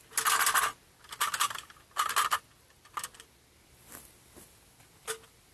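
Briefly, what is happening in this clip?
Camping gear being handled and packed into a waterproof roll-top duffel bag: short bursts of stiff bag material and plastic rustling and knocking.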